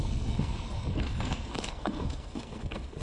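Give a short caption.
Mondraker Foxy enduro mountain bike riding down a dirt trail: wind buffets the microphone over the rumble of the tyres on the ground.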